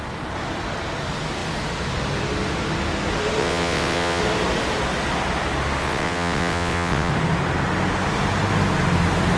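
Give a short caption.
City street traffic.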